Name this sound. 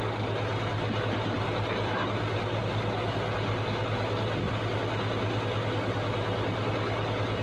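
truck engine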